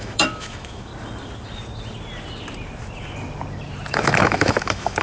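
Rustling and crunching as a gloved hand stirs fertilizer into the potting soil of a hanging basket, a short dense burst about three and a half seconds in, after one brief sharp sound near the start.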